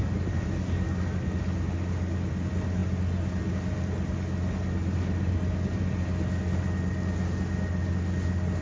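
Tour boat's engine running steadily on the water, a loud low hum with a faint steady whine above it; it cuts off abruptly near the end.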